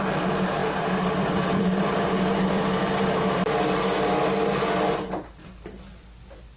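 Bridgeport milling machine driving a 2-inch annular cutter through thick steel plate under heavy load: a steady machine drone with a high whine over the cutting noise. It cuts off about five seconds in, when the mill's drive trips out on over-torque.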